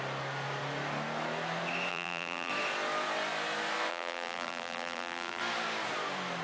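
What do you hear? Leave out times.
Subaru Impreza WRX STI (GDB) 2.0-litre turbocharged flat-four, fully warmed up, heard at the exhaust while being revved in neutral.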